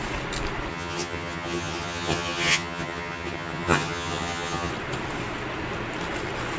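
Hands handling and rubbing over a cardboard parcel wrapped in plastic film and tape, with a few sharp scrapes and clicks, the clearest about a third and halfway through, over a steady background hiss.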